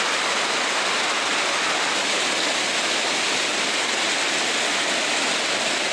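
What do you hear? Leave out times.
Waterfall pouring into a rocky burn: a loud, steady rush of falling and running water.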